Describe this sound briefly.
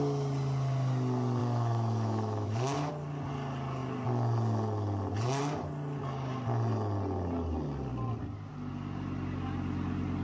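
Audi sedan's engine pulling under load on a chassis dyno.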